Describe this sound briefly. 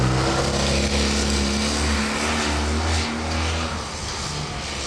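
Fiat 126p's small air-cooled two-cylinder engine revved hard through a slalom, rising in pitch as it accelerates and dropping back as it lifts off for the turns.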